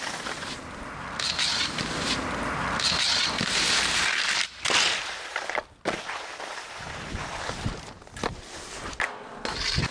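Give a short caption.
Skis scraping and sliding over packed snow, in loud rough bursts with short breaks between them, with a few sharp knocks and clatters.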